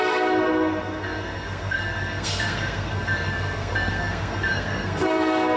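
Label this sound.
train horn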